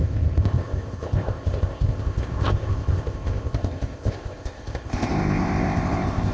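Motorcycle engine running just after starting, with rapid low firing pulses; about four and a half seconds in it becomes steadier and louder.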